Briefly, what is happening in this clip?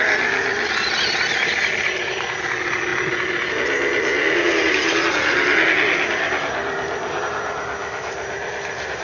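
Electric motors and gear trains of scale RC crawler trucks whining as they crawl over tree roots.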